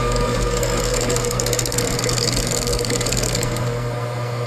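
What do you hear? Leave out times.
Machine tool running while it works a cylinder bore.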